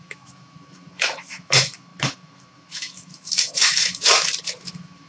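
Trading cards being flipped and slid against each other in the hands: three sharp snaps of card on card, then a run of papery swishes as the stack is sorted.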